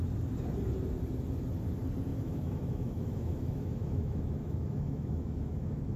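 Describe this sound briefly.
Steady low rumble of a car's engine and tyres on the road, heard from inside the cabin while driving.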